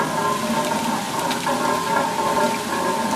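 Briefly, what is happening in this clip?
A large metal mill waterwheel turning, water splashing off it and running down the tailrace, with a steady high whine from the wheel's turning works over the splashing.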